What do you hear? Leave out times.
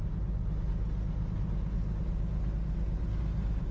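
Semi truck engine and road noise while driving at a steady speed, a constant low drone as heard from the cab.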